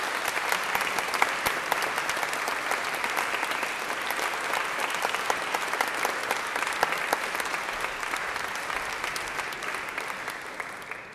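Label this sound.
audience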